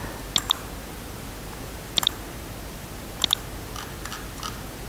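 Computer mouse clicking three times, about a second and a half apart, each click a quick double snap. A few fainter ticks follow near the end.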